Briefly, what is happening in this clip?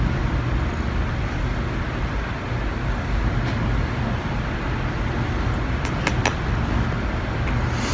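Tabby cat purring steadily, close up to the microphone: a continuous low rumble.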